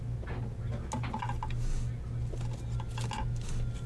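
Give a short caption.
Trading card being handled and slid into a clear plastic sleeve and rigid top loader.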